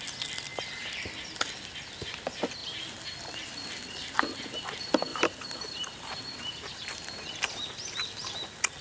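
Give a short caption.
Birds singing high, repeated trills over outdoor background noise, with scattered sharp little clicks.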